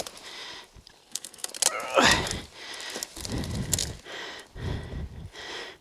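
A man breathing hard from exertion close to the microphone, about one breath a second, with a straining gasp about one and a half seconds in. Twigs snap and brush rustles as he pushes through the undergrowth.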